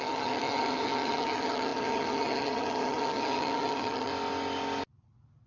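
Air compressor running steadily, then stopping abruptly about five seconds in.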